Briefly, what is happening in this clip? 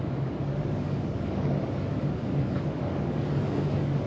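A small passenger boat's engine running steadily under way, its propeller churning the water, with a low, even hum.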